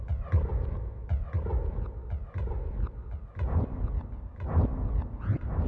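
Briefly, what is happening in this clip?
Vinyl record scratching on a turntable: a sample pushed back and forth in quick strokes, each a short rising or falling pitch sweep, with low thuds beneath.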